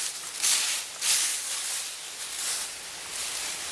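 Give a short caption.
Dry bamboo leaves rustling and crackling as someone rummages through the leaf litter by hand.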